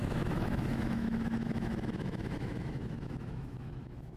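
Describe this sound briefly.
Road traffic.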